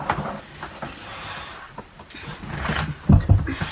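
A person getting up and walking off across the room, with rustling movement and two heavy footfalls close together a little past three seconds in.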